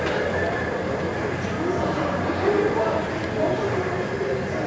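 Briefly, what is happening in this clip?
Indistinct background voices over a steady rumbling noise, with a few faint knocks.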